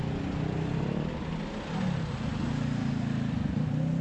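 Street traffic: a motor vehicle's engine running close by, its pitch rising and falling, over the steady noise of a busy city street.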